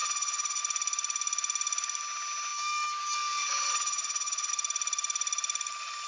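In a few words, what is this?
CNC mill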